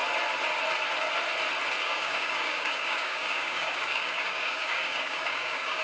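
Onboard microphone audio from Falcon Heavy's engines firing in flight: a steady, dense crackling rush.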